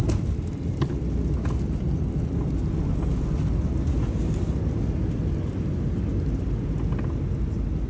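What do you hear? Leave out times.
Cabin noise of a Boeing 737 on final approach: a steady low rumble of engines and airflow.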